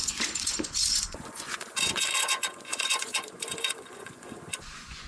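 Metal tow chain clinking and rattling in irregular bursts as it is handled and hooked to the rear of a dump truck, dying away in the last second or so.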